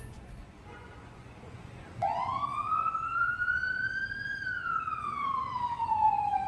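A siren wailing through one slow cycle: starting about two seconds in, its tone rises for about two seconds, then falls more slowly until it cuts off abruptly.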